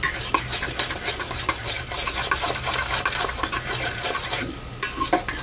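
A utensil stirring pancake batter in a bowl, with rapid scraping and clicking against the bowl. The stirring stops about four and a half seconds in, followed by a few lighter clinks.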